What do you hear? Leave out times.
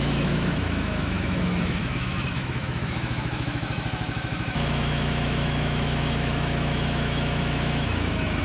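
Gas engine of a Woodland Mills HM130 MAX portable bandsaw mill running steadily, its note shifting several times. This is the first run after a new band blade was fitted and tensioned, when the blade wheels had been turning hard.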